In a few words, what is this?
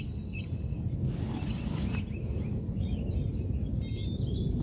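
duck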